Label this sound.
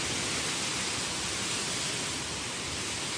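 rain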